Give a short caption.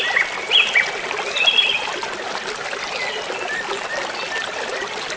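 Nature ambience of a trickling stream.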